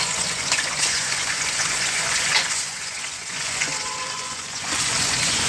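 Raw chicken pieces sizzling in hot oil, a steady hiss with scattered crackles and spits as the pieces are spread around the pot by hand. The sizzle eases a little past the middle and grows louder again near the end.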